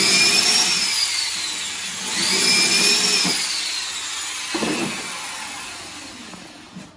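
Electric drill boring a dowel hole through the corner joint of a wooden window sash. It runs in two long stretches, each spinning up to a high whine and then slowing, and the second trails off near the end.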